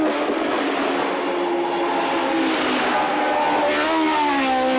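1975 Formula One car engine at full racing speed, a hard, high-revving note over tyre and wind noise. The pitch holds, then swoops up and drops sharply twice in the second half as the car changes gear and passes.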